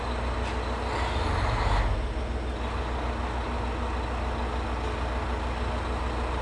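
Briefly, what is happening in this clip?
Diesel railcars idling at a station platform, with a steady low engine drone.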